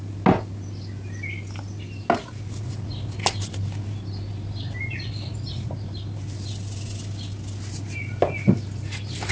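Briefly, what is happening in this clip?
Scattered light clicks and knocks of a kitchen utensil against a pot and a baking tray as sliced potatoes are handled and spread out, over a faint steady low hum.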